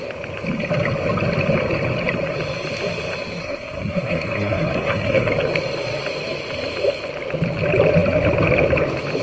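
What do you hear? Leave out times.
Muffled underwater sound picked up through a camera housing: a steady hum.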